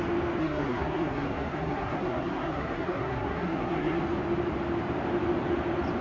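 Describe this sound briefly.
Jet airliner engines during takeoff climb-out: a steady jet noise with a constant tone.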